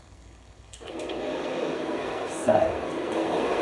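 A recording of ocean waves starts about a second in, with a sudden onset. It is a steady rushing sound of surf that swells louder. A short louder sound comes about two-thirds of the way through.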